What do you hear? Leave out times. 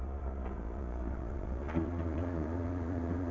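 Wheeled excavator's diesel engine running under hydraulic load, its pitch rising and falling as the boom and bucket work. A few sharp clanks and knocks come from the bucket and stones.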